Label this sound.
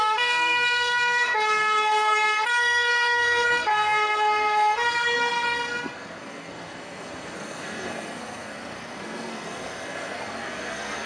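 siren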